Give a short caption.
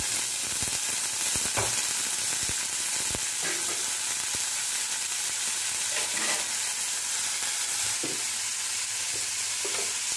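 Shredded carrots frying and sizzling in a steel kadhai with panch phoron and ginger, stirred in the pan.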